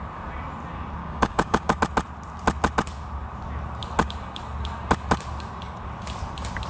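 Airsoft gunfire: a quick string of about six sharp cracks about a second in, three more just after, then a few scattered single shots, over a steady low rumble.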